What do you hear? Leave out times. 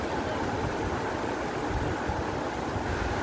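Steady rushing of the Nyahururu Falls waterfall, an even, unbroken noise with a deep rumble underneath.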